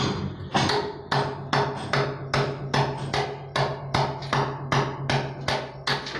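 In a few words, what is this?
hammer and chisel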